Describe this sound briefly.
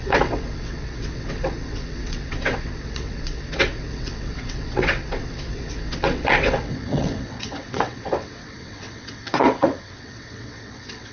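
Green beans being trimmed with a small knife: irregular sharp snaps and clicks as the stem ends are cut off.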